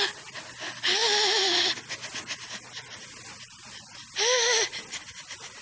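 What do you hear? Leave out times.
A woman's gasps and short breathy cries, a broken string of them, turning to laughter: an overwhelmed outburst of joyful emotion.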